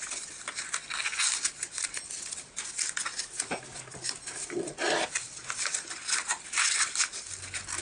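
Origami paper rustling and crinkling as fingers fold flaps, tuck them into a pocket and press the creases flat, in short irregular crackles.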